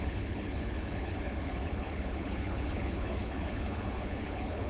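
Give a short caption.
Hastings diesel-electric multiple unit's English Electric four-cylinder diesel engine idling steadily, with a deep, continuous low rumble.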